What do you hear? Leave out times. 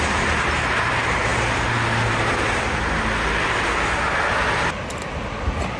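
City street traffic.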